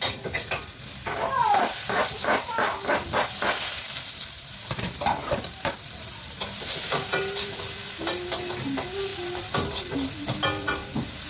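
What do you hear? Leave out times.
Ground pork sizzling as it fries in oil in a pan, with a metal spatula clicking and scraping against the pan as it is stirred.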